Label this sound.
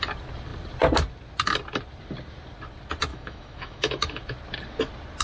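battery cover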